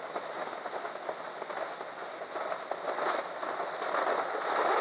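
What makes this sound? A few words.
wok cooking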